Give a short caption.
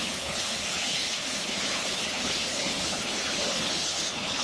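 Airbus A350-900's Rolls-Royce Trent XWB turbofan engines running at low taxi thrust as the airliner rolls past: a steady jet whine over a rush of engine noise.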